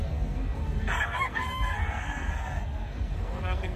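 A gamecock crows once, a call of about two seconds starting about a second in, over a steady low din of the hall.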